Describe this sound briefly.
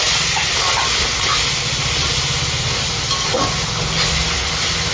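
Pork pieces sizzling as they fry in an iron wok, stirred with a spatula that scrapes and knocks against the pan now and then.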